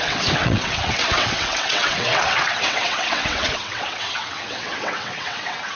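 Footsteps splashing through shallow water on a wet mine tunnel floor, a step roughly every half second to second for the first few seconds, over a steady rush of water.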